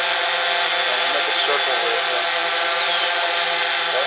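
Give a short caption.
Quadcopter drone propellers humming in a hover: a steady, layered whine that dips slightly in pitch now and then as the motors adjust.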